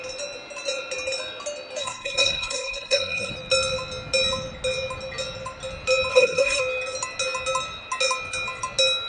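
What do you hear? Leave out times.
Cowbells clanking irregularly on grazing cows.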